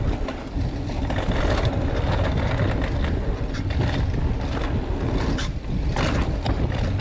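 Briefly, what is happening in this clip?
Mountain bike riding fast down a dirt trail: wind rushing over the microphone, tyres rumbling, and sharp knocks and rattles from the bike over bumps.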